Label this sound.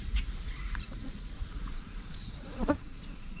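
bird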